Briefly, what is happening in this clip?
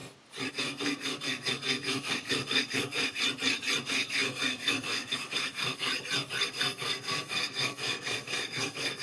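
Whetstone on a guided-rod sharpening system scraping back and forth along the steel edge of a Chinese chef's knife in quick, steady strokes.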